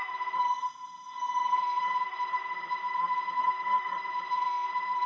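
Braun SK25 tube radio's loudspeaker reproducing the steady audio test tone carried on a 550 kHz AM signal from a signal generator: the set is tuned onto the test signal during oscillator alignment. The tone fades briefly about a second in, then holds steady, with faint wavering whistles behind it.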